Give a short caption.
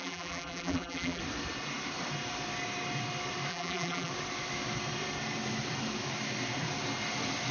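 HCC 150A aluminium-chip briquetting press running: a steady mechanical hum and whir with a couple of steady tones.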